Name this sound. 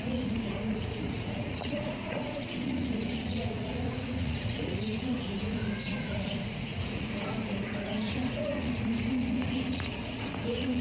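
bird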